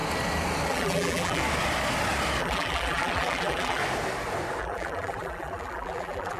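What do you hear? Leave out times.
East Midlands Trains Class 222 Meridian diesel multiple unit passing through at speed.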